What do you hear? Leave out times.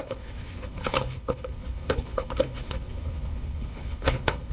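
Light clicks and taps of a Mac Mini's round black plastic bottom cover being handled and set back onto the aluminium case, a dozen or so scattered knocks over a faint steady low hum.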